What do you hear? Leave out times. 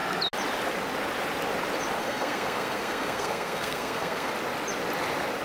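Shallow river running over a rocky bed, a steady rushing sound of flowing water.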